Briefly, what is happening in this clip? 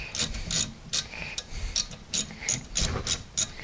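Socket ratchet clicking in long, even runs as the brake caliper's guide-pin bolts are run in.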